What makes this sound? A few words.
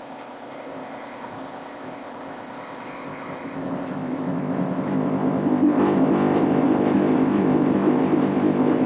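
vehicle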